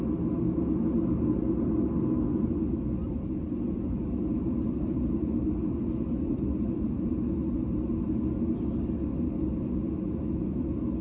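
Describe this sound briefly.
Steady low rumble inside the cabin of a Boeing 737-900 taxiing on the ground, with its CFM56-7 engines running.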